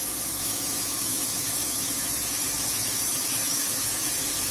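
Carrots and celery sizzling in hot oil in an enamelled cast-iron Dutch oven, a steady hiss, with water running from the kitchen tap into the sink.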